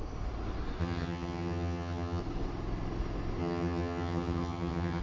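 Motorcycle engine running at a steady pitch while riding at a constant speed, under steady low wind and road noise.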